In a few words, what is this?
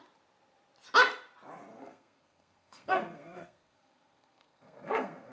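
dog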